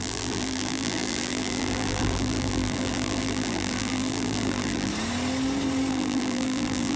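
Off-road race buggy's engine revving up and down repeatedly, its pitch rising and falling several times, as the buggy churns with wheels spinning in deep mud.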